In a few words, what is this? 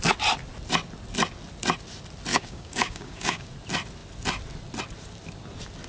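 footsteps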